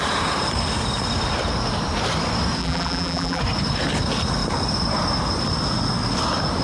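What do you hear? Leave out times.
Night insects trilling steadily in one continuous high-pitched tone. Occasional soft knocks and rustles close to the microphone.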